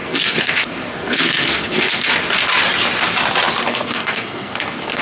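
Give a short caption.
Dry crackling and rustling of a paper-backed sheet of flattened barley straw being handled and peeled off the cut-out letters, in irregular scratchy bursts.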